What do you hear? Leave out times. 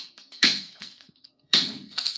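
Forged tomahawk chopping into a 2x4 held upright on a stump.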